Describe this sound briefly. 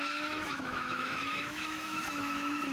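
A car drifting, its engine held high in the revs and rising and falling as the throttle is worked, over a continuous high tyre squeal.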